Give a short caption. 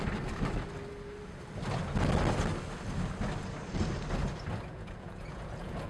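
Inside a moving car's cabin: a low rumble of the vehicle on the road, with many short knocks and rattles.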